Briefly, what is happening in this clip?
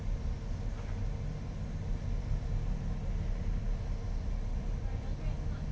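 City transit bus engine idling with a steady low rumble while the bus stands stuck in snow.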